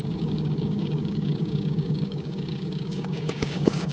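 Light aircraft's engine and propeller running steadily at low power, heard inside the cabin as a steady rumble while the plane taxis after landing. A few sharp clicks come near the end.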